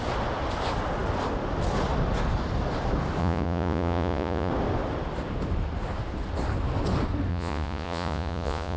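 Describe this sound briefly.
Wind buffeting the microphone over surf breaking on the beach, a steady rushing noise heaviest at the low end.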